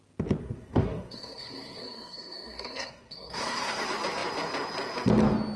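Cordless drill-driver driving screws into a cup handle on a wooden door. After a couple of clicks the motor whines steadily in two runs, a shorter one and then a longer, louder one, and a knock follows near the end.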